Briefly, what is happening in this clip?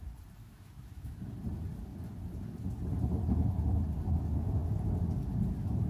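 Thunder rumbling over steady rain.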